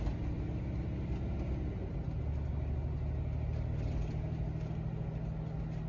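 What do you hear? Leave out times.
Scania K280CB Fencer bus's Scania DC07 diesel engine, a Cummins 6.7-litre six with a Scania turbocharger, pulling away hard at high revs through its ZF Ecolife automatic gearbox. It is heard from inside the passenger cabin.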